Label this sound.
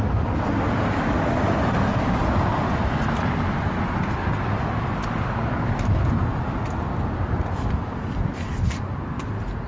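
traffic noise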